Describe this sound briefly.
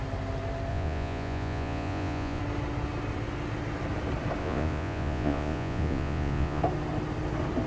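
Diesel engines of heavy earthmoving machinery running steadily.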